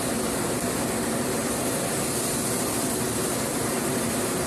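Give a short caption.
Mongolian barbecue griddle cooking noodles: food sizzling over a steady roar, with bursts of hissing as liquid is squirted onto the hot iron and a few sharp spatula taps on the griddle.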